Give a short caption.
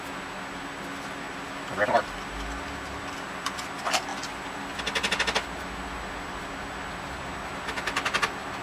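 Steel body panels and hinge pins of a go-kart being handled and fitted.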